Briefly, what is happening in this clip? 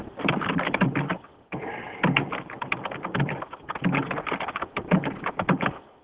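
Typing on a computer keyboard in quick runs of keystrokes.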